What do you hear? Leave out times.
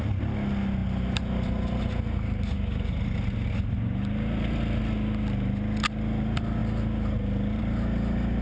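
ATV engine running under load while riding a muddy trail, its pitch rising and falling with the throttle. Three sharp knocks come as the quad jolts over the rough ground.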